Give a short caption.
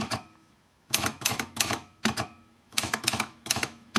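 Freshly serviced Olivetti Lettera 32 manual typewriter being typed on: typebars striking the platen in quick runs of sharp clicks, word by word, with short pauses between the runs.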